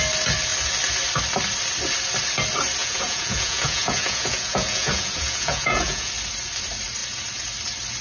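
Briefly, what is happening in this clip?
Oil sizzling in a wok as garlic, green onion and soaked dried shrimp stir-fry.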